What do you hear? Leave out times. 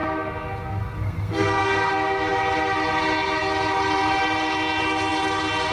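Horn of an approaching train's diesel locomotive, sounding five long blasts one after another with short gaps between them. A low engine rumble runs underneath.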